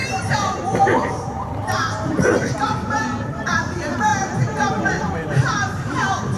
Parliament Square, London, UK - March Against Racism
England, United Kingdom